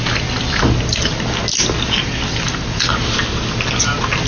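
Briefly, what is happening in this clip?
Close-miked biting and chewing of crispy, gravy-dipped fried chicken.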